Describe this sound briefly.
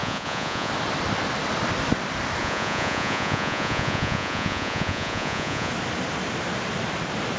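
Ocean surf breaking and washing onto the beach: a steady rushing wash.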